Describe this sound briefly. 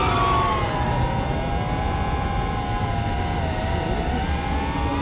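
An FPV quadcopter's electric motors and propellers whining.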